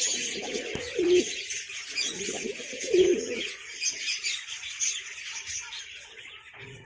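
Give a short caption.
A flock of fancy pigeons cooing.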